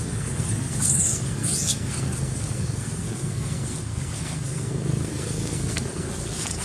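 Two short, high-pitched squeaks about a second and a half and one and a half seconds in, each sliding up and down in pitch, over a steady low rumble.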